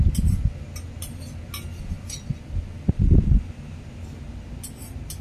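Metal spoon clinking and scraping against a porcelain soup bowl in scattered light taps. Two short low thuds, one near the start and one about three seconds in, are the loudest sounds.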